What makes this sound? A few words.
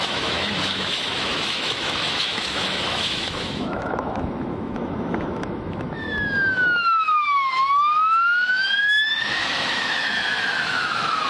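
hail, siren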